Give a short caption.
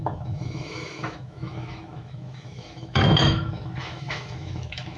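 Wooden spoon scraping and knocking against a ceramic plate and the rim of a stainless steel pot as small meatballs are pushed into tomato sauce and stirred. Scattered light clicks and scrapes.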